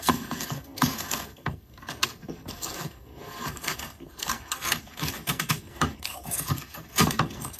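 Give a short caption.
Humidifier freezer frost crunching and crackling as it is chewed and broken apart by hand.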